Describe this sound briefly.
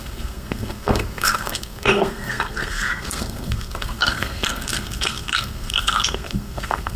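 Close-miked chewing of strawberry bubble gum: irregular clicks and crackles.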